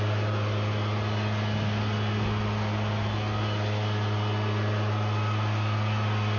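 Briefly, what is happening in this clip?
Backpack leaf blower's two-stroke engine running at a steady, unchanging speed, blowing leaves.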